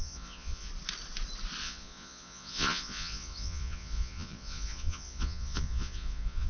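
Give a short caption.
Luggage rustling and clunking as a bag is carried over and fitted onto a motorcycle's rear rack.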